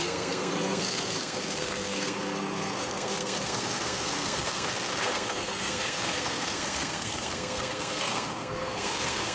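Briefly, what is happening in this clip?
Hoover bagless upright vacuum cleaner switching on and running steadily while it crunches up scattered seed-like grit, with the debris crackling and rattling up into the dust cup.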